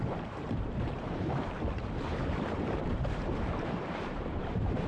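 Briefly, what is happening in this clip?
Rushing whitewater of a river rapid, with water splashing against the canoe and paddle strokes.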